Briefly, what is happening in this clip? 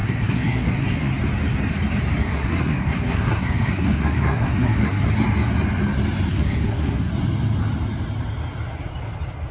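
Freight train rolling past.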